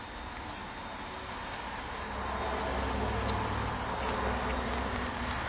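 A cat chewing and tearing at a slab of ham, its mouth making small wet clicks and smacks. A low steady rumble comes up about two seconds in.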